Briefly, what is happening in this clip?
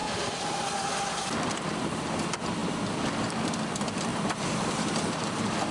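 Heavy rain and storm wind in a tornadic thunderstorm, a dense steady wash with fine crackling of drops, over a vehicle's engine running underneath.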